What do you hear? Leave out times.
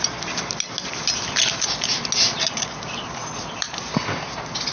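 Thread tap being turned by hand with locking pliers in an air-injection port of a Toyota 2ZZ-GE aluminium cylinder head. It cuts new threads with irregular metallic clicks, ticks and scrapes, in clusters.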